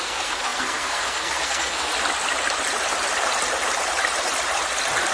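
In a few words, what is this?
stream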